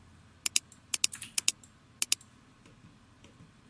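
A computer mouse clicking five times in quick pairs over about two and a half seconds, as objects are picked on screen; after that only faint room noise.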